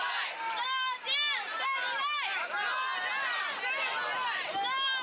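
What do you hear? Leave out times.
A crowd of many voices shouting and chanting together, loud and overlapping.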